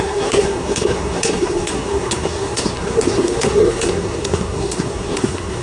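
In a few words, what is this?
jump rope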